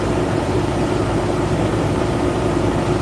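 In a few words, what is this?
room hum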